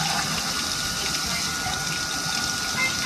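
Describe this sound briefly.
Water spraying onto a metal gas grill, splashing and running off its lid in a steady hiss.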